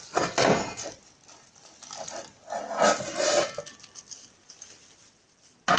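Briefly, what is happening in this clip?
A plate knocking and scraping against a cooking pot as cubes of butter are tipped from it onto strips of pumpkin: a series of short clatters.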